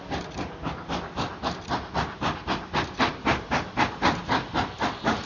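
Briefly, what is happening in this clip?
Steam locomotive hauling a passenger train, working hard.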